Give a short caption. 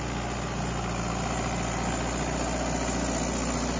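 Mahindra Yuvo 585 tractor's four-cylinder diesel engine running steadily under load, held at about 1900 rpm while driving a Shaktiman rotavator through wet paddy stubble.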